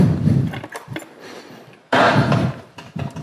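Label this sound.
motorcycle starter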